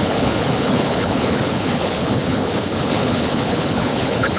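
Steady rushing of a nearby mountain stream, with faint voices briefly near the end.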